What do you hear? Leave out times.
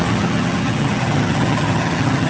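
Andrew Barclay 0-4-0 diesel shunter No.235's engine running under load while shunting two goods wagons, its note rising and falling.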